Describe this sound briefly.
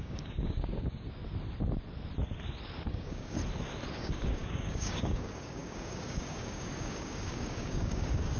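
Whitewater rapids rushing and splashing around a kayak, heard close up from the paddler's head, with water surging over the bow and paddle strokes.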